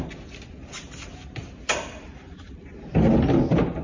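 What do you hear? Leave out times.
Fisher & Paykel dishwasher drawer unit being pushed into its cabinet opening.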